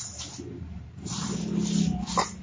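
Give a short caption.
Hands rubbing and kneading crumbly maida dough for mathri against a steel bowl: irregular bursts of gritty rustling and scraping.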